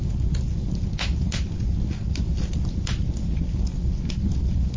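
A fire crackling: irregular sharp pops, a few of them loud, over a low steady rumble.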